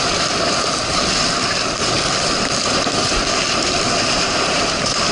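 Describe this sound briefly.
Steady rush of water and wind as an inflatable tube is towed at speed over a motorboat's wake, with a few brief sharp ticks.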